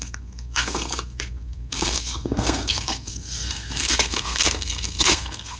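A paper envelope being torn open by hand in short rips, with paper crinkling. The rips are sparse at first and come louder and closer together in the second half.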